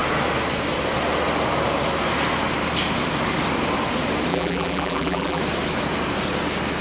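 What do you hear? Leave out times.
Steady background noise with a constant high-pitched hiss over a low, even rumble, and no distinct events.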